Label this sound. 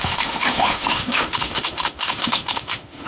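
dog snapping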